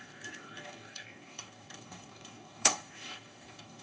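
A single sharp click about three seconds in: the reverse osmosis unit's pressure switch disengaging as the system depressurizes with the solenoid valve closed. Faint water dripping and trickling underneath.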